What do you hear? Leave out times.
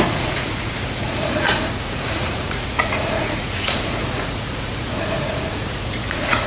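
Trading cards being shuffled through by hand, each card slid from the front to the back of the stack with a short, crisp papery snap. About a dozen snaps come at irregular intervals, some in quick pairs.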